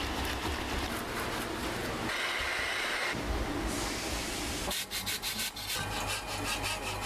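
A quick run of hand-work sounds in a shoe repair workshop. First a brush scrubs adhesive onto a rubber boot sole, then the sole is rubbed and pressed onto the boot, with a rapid patter of sharp taps partway through. Near the end a workshop machine starts up with a steady hum.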